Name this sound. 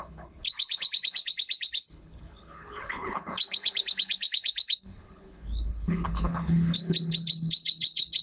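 prinia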